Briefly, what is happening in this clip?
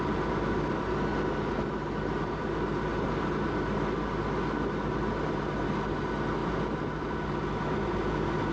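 Small diesel shunting locomotive's engine running steadily under way, heard close to its engine hood.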